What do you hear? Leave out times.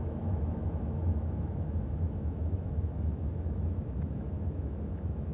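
Steady cabin noise of a jet airliner on final approach with flaps extended: a low engine drone under rushing air.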